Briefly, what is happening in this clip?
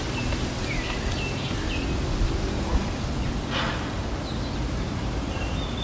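Birds chirping in short, repeated calls over a steady low background rumble.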